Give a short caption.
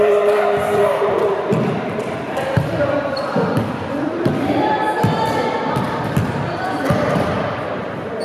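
Indoor volleyball game in a large echoing gym: repeated thuds of the ball being struck and bouncing on the wooden floor, players' voices calling out throughout, and a few short high sneaker squeaks.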